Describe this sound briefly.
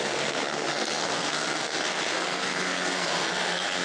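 Several sand track racing solo motorcycles with single-cylinder engines running flat out around the oval.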